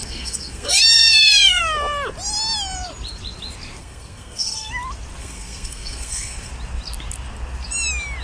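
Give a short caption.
Kitten meowing.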